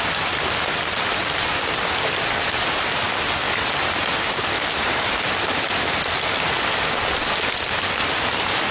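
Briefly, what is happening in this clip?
Steady rain falling on a surface: a dense, even hiss of rainfall with many separate drops pattering sharply through it.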